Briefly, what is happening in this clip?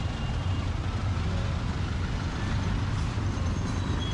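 Steady rumble of street traffic, cars and motorbikes going by.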